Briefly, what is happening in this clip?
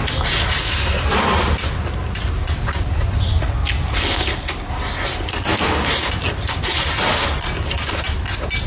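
Close-miked eating: wet chewing clicks of green chili peppers and rice, with chopsticks scraping and tapping a ceramic bowl as the last food is pushed into the mouth.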